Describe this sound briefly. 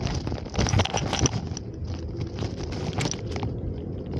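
Wind rushing over the microphone of a phone on the move, with knocks and rattles as the phone is jostled.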